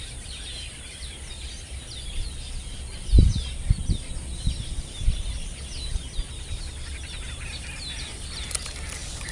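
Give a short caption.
Many small birds chirping over a low steady rumble.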